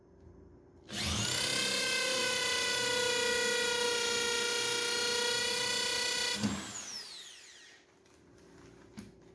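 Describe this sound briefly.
Handheld electric drill boring into the thick wood of an old wooden box.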